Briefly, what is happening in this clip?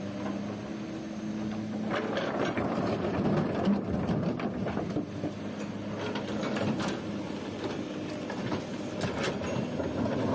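Kobelco hydraulic excavator running steadily under load while its steel bucket scrapes and scoops through a pile of broken rock, the rocks clattering and knocking against the bucket and each other.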